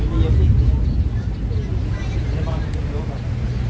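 Wind rumbling steadily on the microphone, with faint voices in the background.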